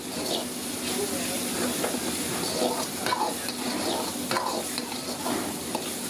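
Chopped onions and tomatoes sizzling in oil in a metal wok, with a metal ladle scraping and clattering against the pan again and again as the mixture is stir-fried.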